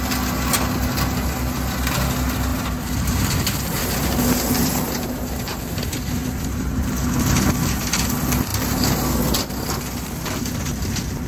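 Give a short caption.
Kubota L3901 tractor's three-cylinder diesel engine running steadily under load while its rear Land Pride brush hog (rotary cutter) spins, mulching leaf litter, briars and small brush. A few sharp knocks are heard as debris hits the cutter.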